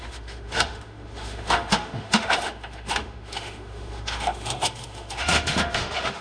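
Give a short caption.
Thin sheet-metal exhaust heat shield on a Ford Explorer being flexed and pushed by hand, scraping and clicking irregularly against the catalytic converter and its mounts, over a steady low hum.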